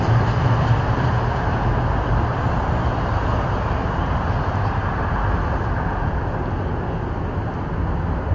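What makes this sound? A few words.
ambient noise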